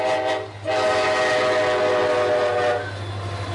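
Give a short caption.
Diesel locomotives running past with a steady low engine drone.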